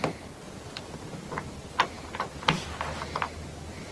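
A few faint, irregular metal clicks of a screwdriver tip seating in a screw head as the screw and brass doorstop are held against the skirting board.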